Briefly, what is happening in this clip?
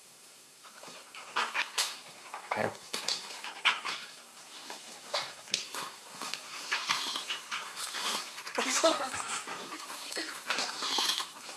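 Two dogs tussling over a bone, panting and huffing in irregular bursts, with scattered sharp clicks.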